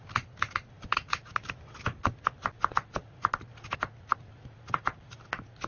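Kitchen knife slicing through a peeled apple on a wooden cutting board: quick, crisp cuts with the blade tapping the board, about four a second at an uneven pace.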